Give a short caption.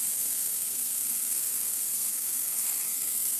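Fiber laser cutting machine cutting steel plate.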